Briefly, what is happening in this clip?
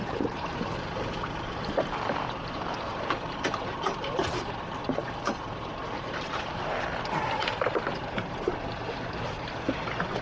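Kawasaki SX-R 1500 stand-up jet ski's engine running steadily, with irregular sharp knocks and slaps as the hull meets choppy sea water.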